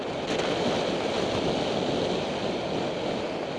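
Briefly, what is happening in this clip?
Wind rushing over a bicycle helmet camera's microphone while riding, with road noise underneath.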